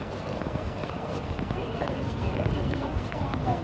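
Busy city street ambience: passers-by talking in the background, footsteps on pavement and a steady low traffic rumble.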